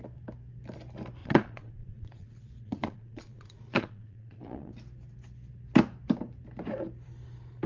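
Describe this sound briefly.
Makeup palettes and palette boxes being handled and set into clear acrylic drawers: irregular sharp taps, clicks and knocks of the compacts against each other and the plastic, with a faint steady low hum underneath.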